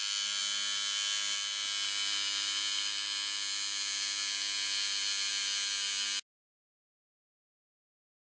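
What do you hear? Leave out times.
Quick Ripper, an AA-battery-powered electric seam ripper, running with a steady electric-shaver-like buzz as its blade cuts through the stitches of a seam.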